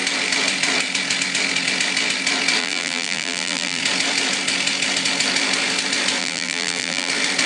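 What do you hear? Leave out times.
Stihl two-stroke chainsaw running steadily at a constant speed, with no revving.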